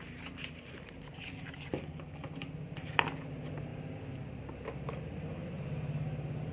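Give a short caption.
Paper instruction leaflet rustling and crinkling as it is unfolded and handled.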